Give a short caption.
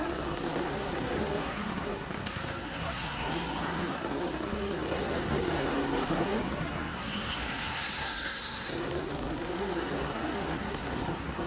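Go-kart engine heard from the driver's seat.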